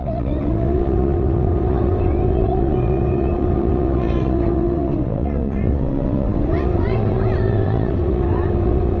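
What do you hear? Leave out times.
Sherp all-terrain vehicle's engine running under way, heard inside the cabin.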